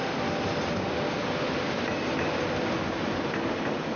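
TGV inOui double-deck high-speed train rolling past along a station platform: a steady rumble with a few sharp clicks from the wheels on the rails.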